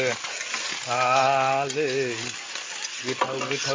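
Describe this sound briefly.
Chopped potato and greens frying in oil in a kadai, sizzling, as a wooden spatula stirs and scrapes them around the pan. Over it a voice sings in long, wavering notes, three phrases in a row.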